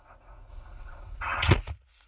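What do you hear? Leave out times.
Microphone handling noise.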